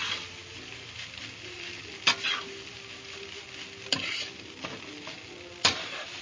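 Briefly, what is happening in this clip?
A metal spatula scraping and knocking against a wok as fried rice is stir-fried, over a light sizzle.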